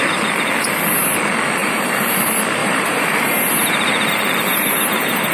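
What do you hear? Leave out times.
A chorus of night insects singing.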